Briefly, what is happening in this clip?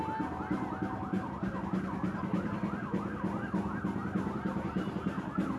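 Emergency vehicle siren sounding in a rapid repeating yelp.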